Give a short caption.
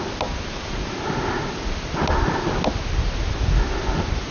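Footsteps crunching down loose rock and scree, with a few sharp clicks of stones knocking together.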